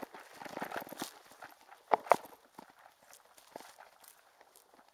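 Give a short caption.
Bicycle jolting over a rough grass field: grass brushing the tyres and irregular rattling knocks from the bike and its front basket.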